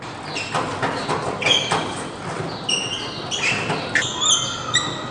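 Children's short, high-pitched squeals and shrieks, many in a row and several falling in pitch, over a steady background din of a busy hall.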